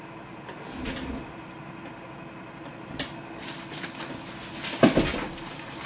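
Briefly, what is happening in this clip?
Scattered handling knocks and clicks.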